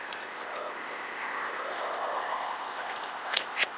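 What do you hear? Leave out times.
Small waves lapping against a lakeside quay wall: a steady, rain-like rushing hiss.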